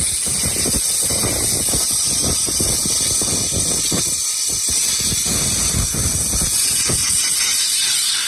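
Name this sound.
air blow gun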